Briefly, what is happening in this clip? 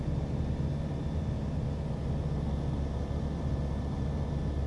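Ultralight aircraft's engine and propeller running steadily in flight, heard from inside the cockpit as a loud, even drone.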